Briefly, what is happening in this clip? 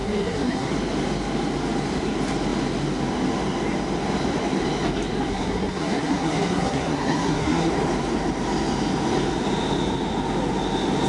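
Stockholm metro C14 car running steadily through a tunnel, heard from inside the car: a constant, even noise of wheels on rail and running gear.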